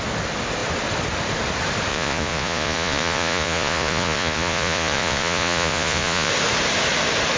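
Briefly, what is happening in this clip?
Steady rush of the Stekkjarfoss waterfall and its rapids, with wind buffeting the microphone.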